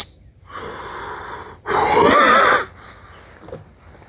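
A Case full-size trapper pocketknife's blade snapping shut: one sharp click right at the start, a sign of strong snap. A breathy exhale follows, then the loudest sound, a drawn-out wordless vocal exclamation about two seconds in.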